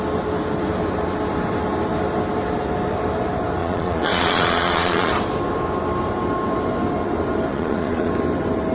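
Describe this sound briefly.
ADtranz diesel locomotive and its passenger coaches rolling through a station, a steady engine and wheel rumble with a faint steady tone.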